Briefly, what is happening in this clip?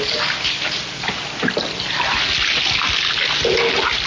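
Water poured from clay jars, splashing and trickling over a stone altar and its wood.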